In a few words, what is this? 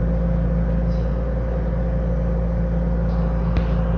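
puppy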